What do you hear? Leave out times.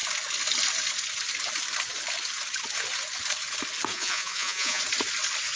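Small waterfall: a thin stream of water falling down a rock face and splashing, a steady hiss with little low rumble.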